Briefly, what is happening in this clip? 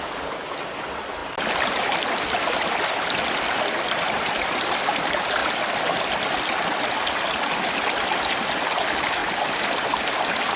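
Shallow rocky creek water running: a steady rushing hiss that steps up and down in level a few times.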